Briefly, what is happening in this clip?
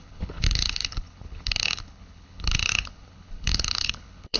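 A mechanical watch being wound by its crown, five short ratcheting bursts.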